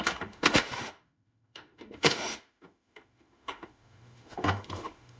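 A Ryobi cordless driver runs in short bursts, backing out 14 mm seat-bracket bolts, amid sharp metallic clicks and clinks of the tool and the loose bolts.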